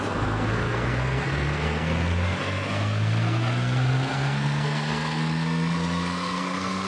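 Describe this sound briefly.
Supercharged BMW M54 straight-six in an E46 325ti Compact running a fourth-gear power pull on a chassis dyno. The engine holds a steady note for the first part.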